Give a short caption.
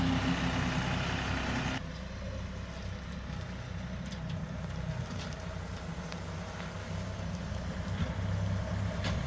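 Compact tractor's diesel engine running while its front loader works a pile of brush.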